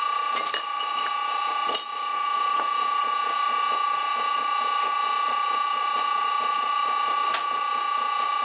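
VFD-driven electric motor of a vintage Karger bench lathe running at 60 Hz, giving off a steady high whine, while a center drill cuts into the spinning metal workpiece. A few sharp clicks come about 0.5, 1.5 and 7.5 seconds in. The motor is starting to vibrate on this run, which the owner puts down to the motor's unbalance.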